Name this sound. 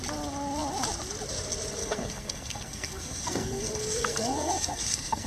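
rooster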